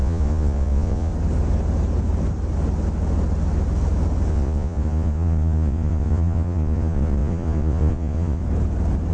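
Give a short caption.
A river cruise boat's engine running steadily, with water rushing along the hull and wind buffeting the microphone as a constant low rumble.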